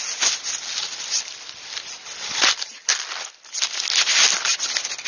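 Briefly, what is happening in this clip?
Vervet monkeys handling the camera: hands and fur scraping and rubbing on the microphone among dry leaves and twigs, making irregular crackling and rustling with many small clicks.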